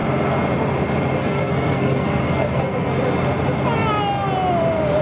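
Small harbour passenger ferry's engine running with a steady low hum under a dense rushing noise. A single long falling tone is heard about four seconds in.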